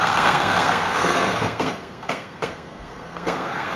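Model railway train running on the layout's track: a steady rattle of motor and wheels that drops away a little under two seconds in, with a few sharp clicks. It comes back briefly and fades near the end.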